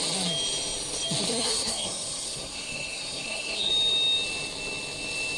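Unitra Diora Śnieżnik R 502 table radio being tuned between stations: two bursts of static hiss that briefly catch fragments of broadcasts, then steady high whistles coming and going on the noise.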